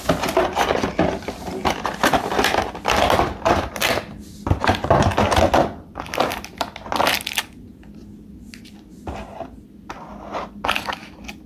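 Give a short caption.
Clear plastic packaging tray of a diecast model airliner being handled and the model pulled out of it.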